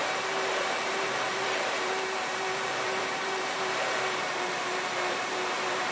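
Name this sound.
RC airplane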